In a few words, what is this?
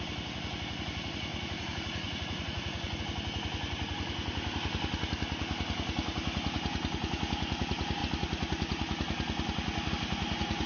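sawmill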